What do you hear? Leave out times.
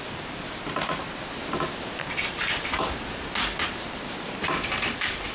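A cat pawing and clawing at a wooden wardrobe door and drawer.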